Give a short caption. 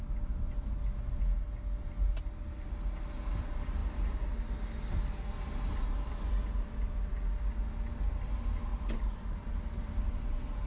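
Steady low rumble of a car driving on a highway, heard from inside the cabin, with a faint steady hum above it.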